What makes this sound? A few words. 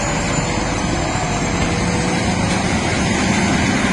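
fire engine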